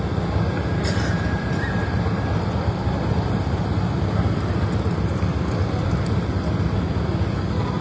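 Steady low rumbling noise, with a faint brief click about a second in.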